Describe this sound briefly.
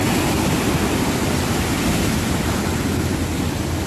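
Rough sea surf breaking on a rocky shore, with wind rumbling on the microphone; the wash swells and eases several times as waves break.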